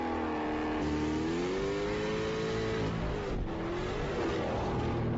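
Jaguar F-Type Project 7's supercharged V8 accelerating hard, loud throughout. The engine note climbs in pitch, drops sharply about two and a half seconds in, then climbs again.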